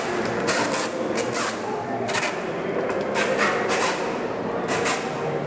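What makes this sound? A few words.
wooden frame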